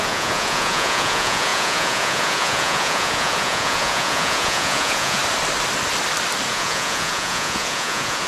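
A fast river rushing over rocks and rapids: steady, even whitewater noise close by.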